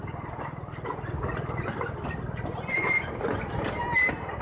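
Open-sided canopied ride vehicle running steadily as it moves along, a low engine rumble with rattling clicks. Two short high-pitched squeals come about three and four seconds in.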